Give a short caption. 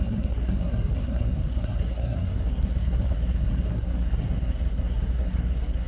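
Harley-Davidson touring motorcycle's V-twin engine running at idle.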